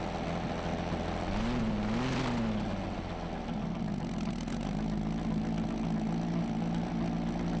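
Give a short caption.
Rolls-Royce Meteor 27-litre V12 petrol tank engine running on a test stand through short open exhaust stacks. It runs at a steady idle.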